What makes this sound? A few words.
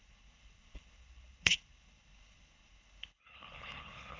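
snoring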